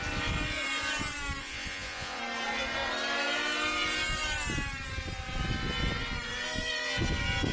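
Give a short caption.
A model airplane engine whining at high speed on a control-line flight, its pitch rising and falling over and over as the plane circles the pilot.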